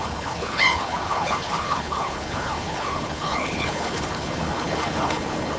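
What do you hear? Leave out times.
A flock of birds calling: many short overlapping calls, fading in from silence.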